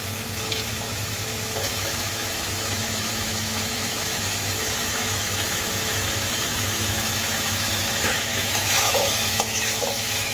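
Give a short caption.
Masala paste, fried potato wedges and sliced tomatoes sizzling in hot oil in a metal kadai as the masala is fried down.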